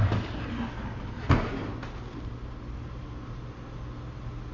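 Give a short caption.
Kitchen handling noises as a cabbage quarter and a metal box grater are moved about and set down on a wooden counter and a glass pie plate.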